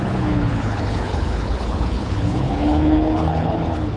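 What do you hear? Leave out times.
A car driving past on a city street.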